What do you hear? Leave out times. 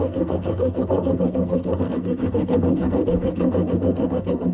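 A knife blade scraping the skin off a burdock root on a cutting board in rapid, loud strokes.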